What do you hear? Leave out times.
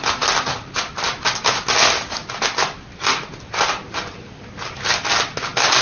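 A plastic speed cube being turned fast by hand: quick runs of light clicking from the layers snapping round, in bursts broken by short pauses.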